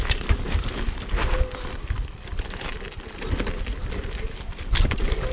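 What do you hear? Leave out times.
All-terrain wheelchair rolling downhill over a rocky gravel trail: knobbly tyres crunching over stones and the frame rattling with many small knocks, over a low rumble.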